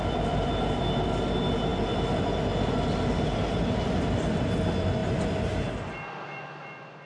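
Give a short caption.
Two EMD diesel locomotives, a Union Pacific SD70M and an SD75M, lead an empty coal train past, their engines running steadily.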